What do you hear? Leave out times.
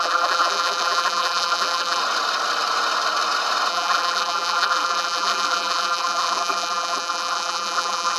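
Tsunami2 sound decoder in an HO scale Athearn Genesis ES44DC model, playing the GE diesel prime mover run straight up to notch 8, full throttle, through the model's small speaker. The engine sound holds steady at that notch.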